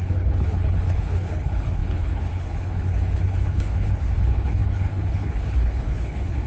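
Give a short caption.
London double-decker bus heard from the upper deck: a steady low engine and road rumble.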